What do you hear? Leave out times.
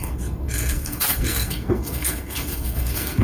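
Crunching of crispy deep-fried pork skin being chewed close to the microphone.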